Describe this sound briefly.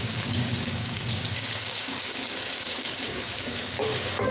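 Sliced onions and cumin seeds sizzling steadily in hot oil in a metal pot.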